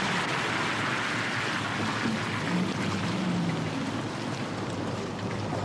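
Steady rain falling, starting abruptly and easing a little toward the end.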